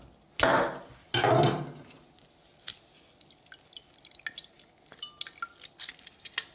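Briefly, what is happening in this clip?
Ingredients being added by hand into a glass blender jar of oil.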